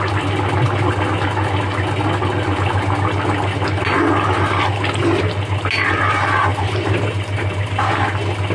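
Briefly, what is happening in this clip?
Egg and potato curry simmering in a metal karahi, a steady hiss.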